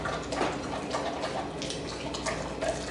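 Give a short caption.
American bully dog gnawing and chewing a large raw turkey leg: irregular wet smacking and small clicks of teeth on meat and bone.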